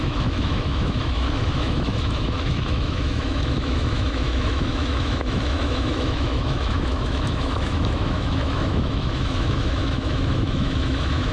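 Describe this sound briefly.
Heavy wind rumble on the microphone of a camera carried on a moving mountain bike: a loud, steady low buffeting with a rushing hiss over it.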